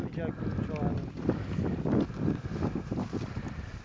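Wind buffeting the microphone in an irregular, gusting low rumble, with a brief faint voice early on.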